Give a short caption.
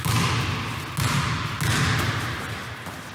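Basketball dribbled on a wooden gym floor.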